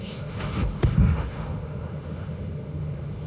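A single sharp knock about half a second in, with a little rustling around it, as things are handled under a car's dashboard, over a steady low hum.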